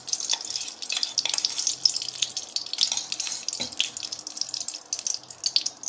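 Spoonful of ghee melting in a hot heavy-bottomed kadai: a fine sizzle with many small irregular crackles.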